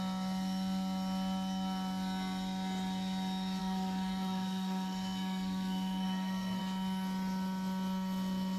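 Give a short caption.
Makita DBO380 18V brushless cordless finishing sander running steadily with its pad sanding an aluminium car wheel: an even buzz held at one pitch, with no change in speed.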